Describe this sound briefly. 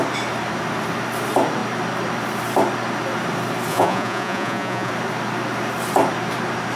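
Five knocks, unevenly spaced, as a Misono chef's knife cuts thin slices from a red radish and strikes a plastic cutting board, over a steady background hum.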